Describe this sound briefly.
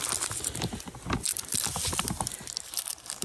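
Plastic fertilizer bag crinkling and rustling as a gloved hand scoops starter fertilizer out of it, in irregular bursts, along with hands rustling in soil and dry leaves at the planting holes.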